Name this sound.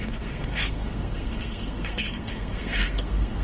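knitting needles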